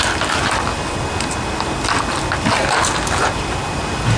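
Scattered light clicks and taps of hand tools and the valve cover of a Honda GC160 engine being handled, with the loudest tap about three seconds in.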